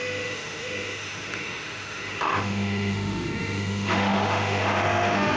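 Hoover Dynamic Rapid washing machine during an unbalanced spin: a sharp click about two and a half seconds in, then the motor starts a steady hum and the drum turns, getting louder about four seconds in. A whine rises in pitch near the end as the drum speeds up.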